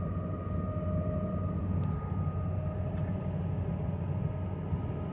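2008 Ford F-450's 6.8-litre V10 gasoline engine and drivetrain cruising at about 2,200 rpm and 60 mph, heard inside the cab: a steady low drone with road noise and a steady high whine over it.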